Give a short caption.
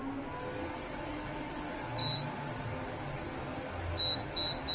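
Opened Prestige induction cooktop switched on under test, with a steady fan whir and its buzzer giving short high beeps now and then.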